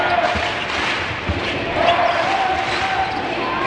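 A basketball dribbled on the hardwood court, with the steady noise of the arena crowd around it.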